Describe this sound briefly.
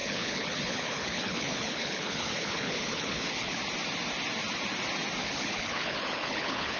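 Steady rushing of a jungle waterfall and the stream below it, with no break.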